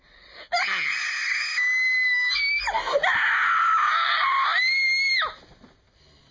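A loud, high-pitched scream held for about five seconds, wavering in pitch with a sharp dip and rise a little past the middle, then cutting off suddenly near the end.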